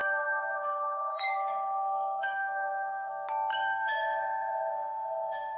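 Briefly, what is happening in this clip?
Wind chimes ringing.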